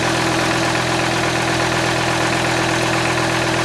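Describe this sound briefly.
Volvo V70 2.4 D5's five-cylinder turbodiesel idling steadily just after a cold start at −18 °C, heard from outside in front of the car.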